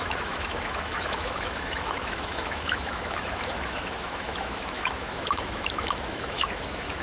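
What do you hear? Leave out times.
Steady trickling water.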